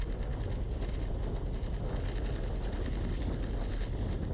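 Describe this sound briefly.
Steady wind rumble on a handlebar-mounted action camera's microphone, mixed with the road noise of an electric scooter being ridden.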